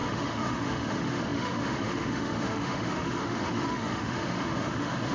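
2010 Chevrolet Camaro's Whipple-supercharged engine, fitted with a JRE smooth-idle cam, idling cold through a Corsa exhaust: a steady, even idle that holds without revving.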